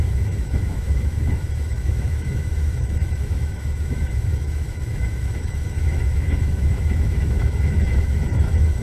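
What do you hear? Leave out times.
Passenger train running, heard from inside the carriage: a steady low rumble with a faint, steady high whine above it.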